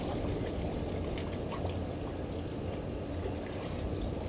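African elephant bulls drinking: water pouring and splashing from their trunks, with small drips and splashes scattered through.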